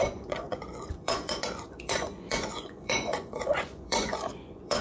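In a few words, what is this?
spoon stirring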